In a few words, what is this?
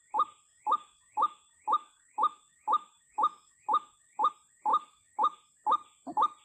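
bird lure call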